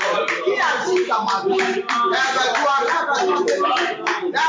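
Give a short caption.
Hand claps at an irregular, quick pace over voices praying aloud.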